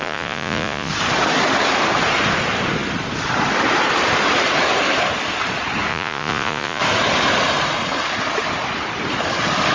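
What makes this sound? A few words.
waves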